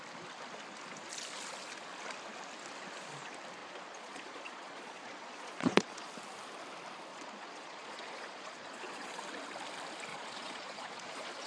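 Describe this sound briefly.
River water flowing, a steady low rush.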